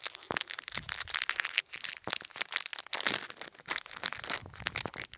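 Clear plastic lure packet crinkling and crackling as it is handled and opened to take out a soft plastic frog lure. The rustling thins out about five seconds in.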